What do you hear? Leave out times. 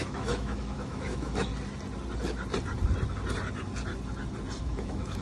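A large dog panting steadily.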